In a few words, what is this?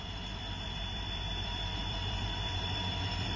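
diesel locomotive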